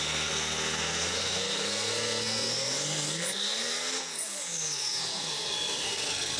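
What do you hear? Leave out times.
Diesel pickup truck doing a burnout: engine held at high revs with the rear tyres spinning, amid crowd chatter. After a cut, another diesel engine runs steadily with a thin high turbo whine that slowly climbs.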